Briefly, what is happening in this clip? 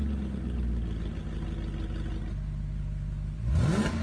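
Audi RS5 B8's 4.2-litre V8 through an Armytrix valved exhaust, blipped in four quick pairs of sharp revs, each falling straight back to idle.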